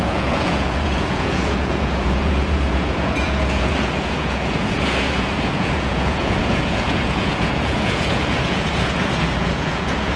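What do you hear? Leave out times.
Steady road traffic noise as cars pass close by, over a loud, continuous deep rumble.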